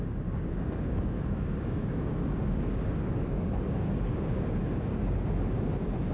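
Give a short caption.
CDC diesel railcar commuter train rumbling across a railway bridge overhead.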